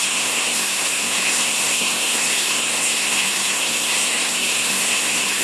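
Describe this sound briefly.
Large band saw running and cutting a wooden cricket-bat blank as it is fed through the blade: a loud, even, unbroken noise.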